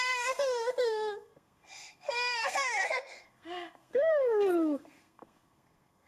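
A one-year-old girl crying in three wailing bursts. The last is the loudest and falls in pitch, and then the crying stops.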